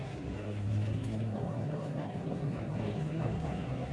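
Voices and chatter in a street crowd, with a vehicle engine's steady low hum coming in about a second in and running under the talk.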